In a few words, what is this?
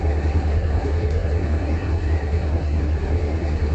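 diesel locomotive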